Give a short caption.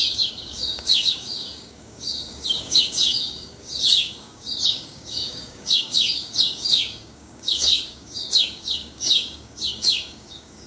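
House sparrows chirping.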